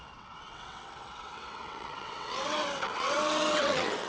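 Traxxas XRT RC monster truck on a 12S brushless setup running: an electric whine from the motor and drivetrain, then two bursts of throttle a little past halfway, each with a whine that rises and falls and a rush of tyre noise. The all-steel drivetrain, with its new machined spur gear, runs very quietly.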